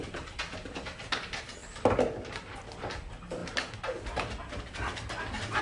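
Footsteps and a Grand Basset Griffon Vendéen's claws and paws knocking and clicking on wooden deck boards, with a sudden louder sound about one and a half seconds in.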